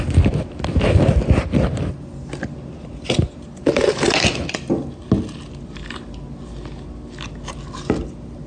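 Bubbly green slime squeezed and poked in a plastic jar, giving crackly, crunchy clicks and squishes in bursts through the first half, loudest about three and a half seconds in, with a few single clicks later.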